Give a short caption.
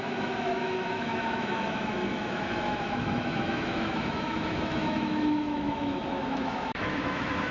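Berlin S-Bahn electric multiple unit approaching and passing close by: a rising rumble of wheels on rail, with an electric motor whine that falls slowly in pitch.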